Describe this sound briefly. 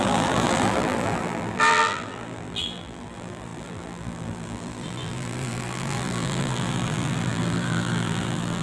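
Road traffic going by.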